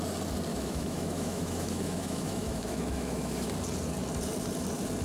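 Traeger pellet grill running with its lid open: a steady low hum with a hiss over it as chicken drumsticks sizzle on the grate.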